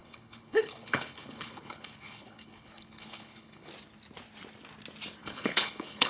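Steel swords clashing against each other and against plate armor: a couple of sharp clanks about half a second in, then louder, quick clashes near the end as the two fighters close.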